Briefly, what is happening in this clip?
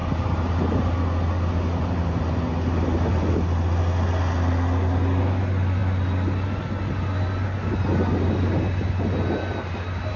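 Heavy excavator's diesel engine running under load.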